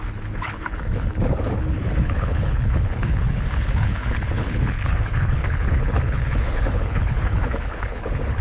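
A mountain bike being ridden on a rough track: wind buffets the microphone under a crunch of tyres and small rattling clicks. It gets louder about one and a half seconds in.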